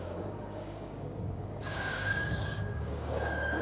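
A lifter's hard, hissing exhale through the mouth, straining through a rep on a seated leg curl machine, about halfway through, with a softer breath near the end. Steady gym room noise and a faint high whine run underneath.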